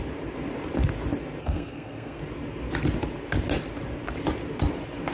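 Pokémon trading cards being laid down one at a time onto a pile, giving light, irregular taps and clicks of card on card, a few of them sharper near the end.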